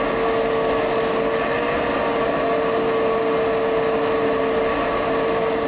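A machine running with a steady whir and one constant hum.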